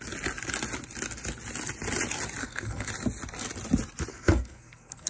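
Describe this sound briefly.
Cardboard box flaps being moved and newspaper packing crinkling as wrapped items are handled.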